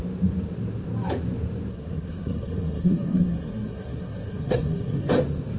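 Steady low hum inside the cab of an ICM electric multiple unit standing at a platform. Three short sharp knocks cut through it: one just over a second in, and two close together near the end.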